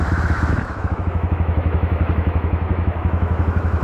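Honda CRF dirt bike's single-cylinder four-stroke engine running at low, steady revs with a fast, even pulse, under the rush of a rocky mountain stream.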